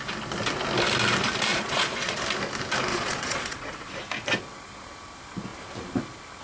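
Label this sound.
clicking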